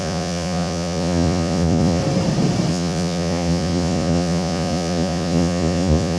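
Aerial ladder fire truck running steadily while its ladder is raised and extended, with a constant hum and a steady whine from the engine and ladder hydraulics. The rumble grows rougher from about one and a half seconds in.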